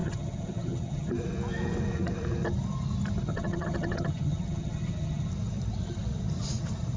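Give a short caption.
Steady outdoor background: a low rumble under a constant high, thin insect-like whine.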